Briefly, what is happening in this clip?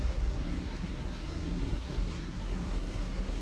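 Steady low rumble of road traffic, with a faint humming tone and a few small clicks.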